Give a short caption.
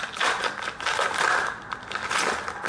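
Foil trading-card pack wrapper being crinkled and torn open by hand.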